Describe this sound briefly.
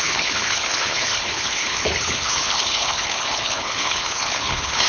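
Marinated chicken leg quarters sizzling in hot oil as they are laid onto sautéed onions in a stainless steel pot. The steady sizzle flares up louder a few times, with a few faint knocks of the meat against the pot.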